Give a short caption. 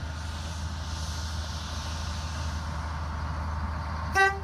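Steam locomotive moving off.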